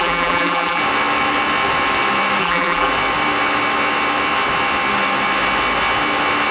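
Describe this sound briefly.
Hurco TMM8 CNC lathe's live-tool end mill cutting an aluminum part: steady machine whine and cutting noise.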